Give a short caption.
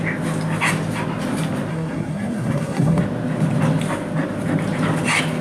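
Dog panting as it mouths a person's hand in play, with a few short, sharp breathy sounds now and then.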